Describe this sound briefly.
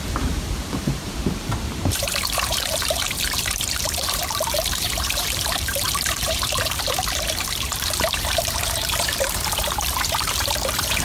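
Thin stream of water falling from a rock into a stone basin, trickling and splashing steadily.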